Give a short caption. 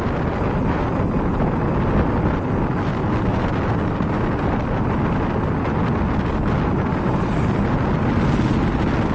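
Steady wind rush over the microphone and road noise from a moving motorcycle, with no clear engine note.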